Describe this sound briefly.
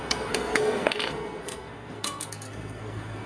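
A screwdriver clinking and scraping against steel parts of a scooter's rear drive.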